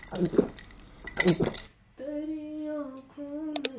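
Clinks of dishes and cutlery, with a brief voice. From about halfway a voice holds long sung notes, and two quick sharp clicks come near the end.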